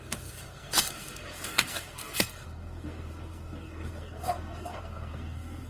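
A few sharp clicks or knocks in the first two and a half seconds, then faint short animal calls about four and a half seconds in, over a steady low hum.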